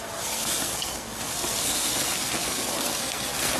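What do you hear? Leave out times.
RC Ford F-150 6x6 scale truck driving over dry leaf litter and ivy: a steady noisy rustle with a few small clicks.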